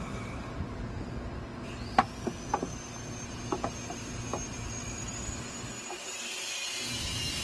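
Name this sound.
machine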